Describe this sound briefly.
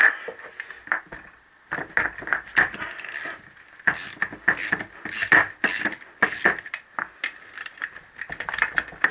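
Socket ratchet clicking in quick runs as nuts are undone on the crankcase of a Triumph T120R Bonneville engine.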